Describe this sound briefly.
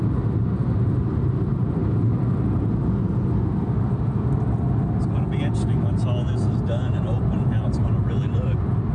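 Steady road and engine noise of a Chevrolet Spark cruising at highway speed, heard inside the cabin as a continuous low rumble, with voices now and then.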